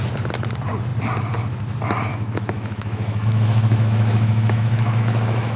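Fence pliers working a fence staple out of an old dead tree trunk: a few sharp clicks and short scrapes of steel on wire and wood. Under them runs a steady low engine-like drone that grows louder about halfway through.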